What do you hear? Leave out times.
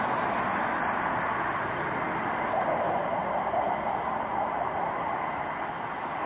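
Single Pratt & Whitney F135 turbofan of an F-35A Lightning II fighter jet roaring as the jet flies away and climbs.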